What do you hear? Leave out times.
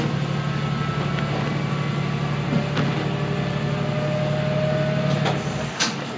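Diesel railcar's engine running steadily under power, a strong low hum, with scattered sharp clicks from the running gear.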